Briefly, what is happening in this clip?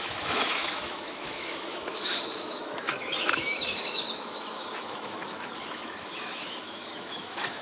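Birds singing over the steady sound of flowing river water, with a few sharp knocks now and then.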